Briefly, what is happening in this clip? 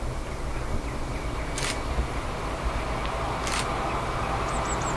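A bus engine running steadily.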